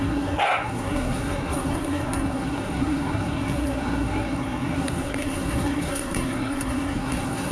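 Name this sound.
dog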